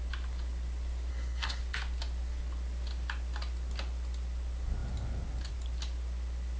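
Computer keyboard keys clicking: sparse, scattered single key presses for shortcuts, over a faint steady low hum.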